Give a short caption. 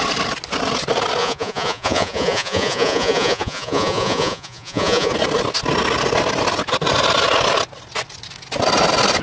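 Sandpaper rubbed by hand along the edges of a walnut board, in runs of scraping strokes broken by short pauses.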